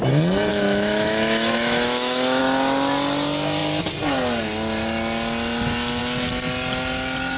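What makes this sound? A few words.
race car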